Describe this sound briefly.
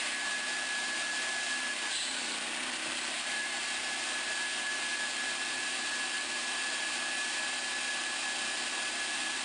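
Tilting-table firewood saw with a 700 mm circular blade, driven by a 13 hp petrol engine, running steadily with a high blade whine.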